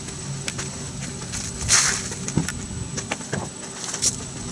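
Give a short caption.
Hand car wash in progress: scattered light taps and patters of a person moving around the wet car.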